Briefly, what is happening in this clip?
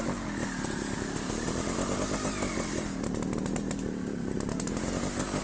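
Trials motorcycle engine revving up and down over and over.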